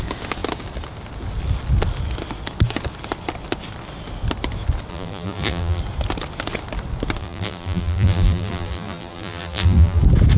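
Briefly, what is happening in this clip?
A heavy survival knife chopping and splitting wood: a series of sharp, separate knocks at an uneven pace.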